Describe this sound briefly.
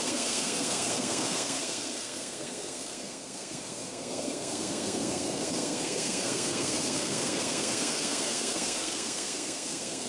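Sea surf washing onto a sandy beach.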